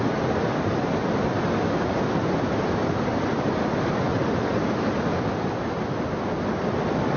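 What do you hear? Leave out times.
Glacier-fed Lütschine river rushing through a narrow rock gorge: a steady, loud roar of white water.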